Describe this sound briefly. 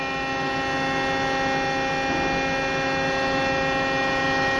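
Large robot arm rig's drive machinery running during a rotation move, a steady hum of several tones that holds the same pitch throughout.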